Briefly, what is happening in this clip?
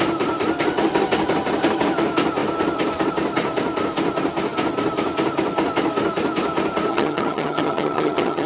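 CNY E900 computerized embroidery machine stitching a design, its needle striking at a rapid, even rate over a steady motor hum.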